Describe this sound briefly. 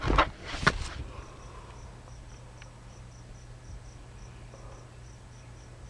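Crickets chirping, a steady run of short, evenly spaced high chirps.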